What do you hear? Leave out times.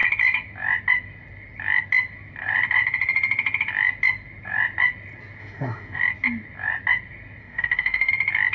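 Recorded frog calls played through the small speaker of a white noise machine lamp: repeated pulsed trills with short croaks between them, starting just after the sound is switched on.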